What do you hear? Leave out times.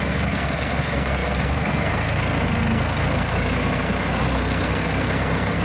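The diesel engine of a Kubota DC-70 tracked combine harvester running steadily while the machine crawls slowly along.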